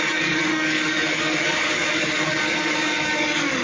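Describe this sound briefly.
Electric blender running steadily at high speed, blending raw chicken liver with water.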